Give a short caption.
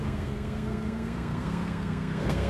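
Side-by-side UTV engines.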